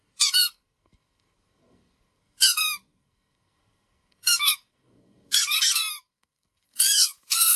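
Plush chick squeaky toy being squeezed, giving about six short, high squeaks spaced one to two seconds apart, each falling in pitch.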